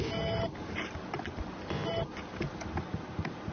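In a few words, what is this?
clicks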